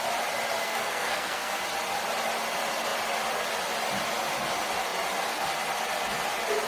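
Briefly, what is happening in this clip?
Hand-held hair dryer running steadily: a continuous rushing blow of air with a faint hum under it, and a few soft low thumps.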